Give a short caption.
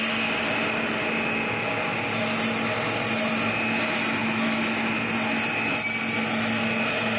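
EVA cast film extrusion line running: a steady machine hum with a low drone and a thin higher whine over a constant rush of noise.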